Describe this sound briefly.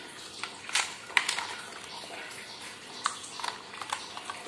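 Light clicks and clacks from a pistol being handled, a few at a time.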